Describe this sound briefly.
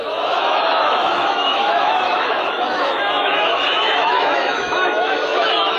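A crowd of listeners at a live Quran recitation calling out and chattering in many overlapping voices, the audience's acclaim after a recited verse.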